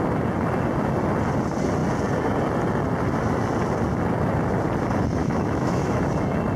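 Heavy wind noise on the microphone: a loud, steady rush, strongest in the low end.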